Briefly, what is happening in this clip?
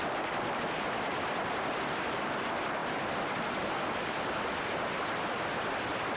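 A very long string of red paper firecrackers going off in unbroken rapid succession, the bangs so close together that they merge into one steady, loud crackle.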